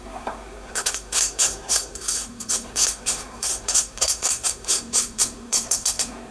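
Metal teaspoon scraping paprika powder through a fine stainless wire-mesh sieve, pressing out the lumps. It makes quick, sharp scratching strokes, about four a second, starting about half a second in.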